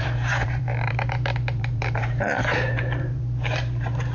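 Small plastic clicks and scrapes as the battery cover on the back of a Commodore 774D calculator is worked open by hand, with a louder scrape about two and a half seconds in.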